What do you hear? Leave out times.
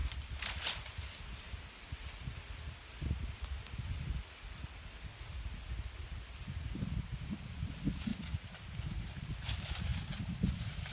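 Bramble canes and leaves rustling and crackling as old growth is pulled off a stone wall and handled. Scattered sharp snaps sound over a low uneven rumble.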